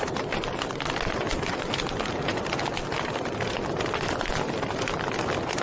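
Fire crackling: irregular sharp pops and snaps, several a second, over a soft steady hiss.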